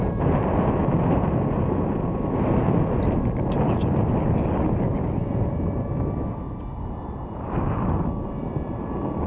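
Heavy wind buffeting the microphone, with the faint steady whine of a small electric motor on a foam RC park jet flying overhead.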